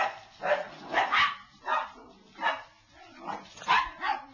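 Small dogs barking, short sharp barks at about two a second, as they are brought in for their breakfast.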